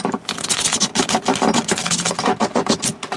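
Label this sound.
sandpaper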